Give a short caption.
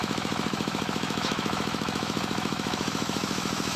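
Homemade engine-driven circular sawmill (serkel) ripping a teak log lengthwise. The engine runs steadily under load while the big blade cuts, and the cutting hiss swells and fades as the log is fed through.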